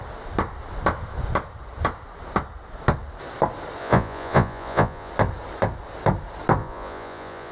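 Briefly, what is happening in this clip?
Hammer driving nails into wooden battens on a board wall.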